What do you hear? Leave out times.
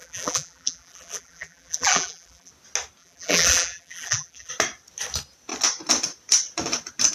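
Slime being squeezed and worked by hand: irregular sticky clicks and pops.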